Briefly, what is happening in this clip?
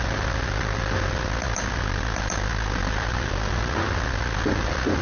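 Computer mouse button clicking.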